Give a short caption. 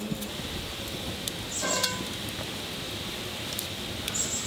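Steady hiss of steam and boiling water from a pot steamer cooking batter in leaf cups.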